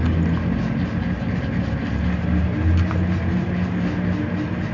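A steady low mechanical hum, with a few faint soft clicks now and then.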